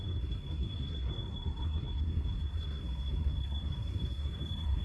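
Covered hopper cars of a Norfolk Southern manifest freight train rolling past: a steady low rumble with a thin, steady high-pitched wheel squeal over it.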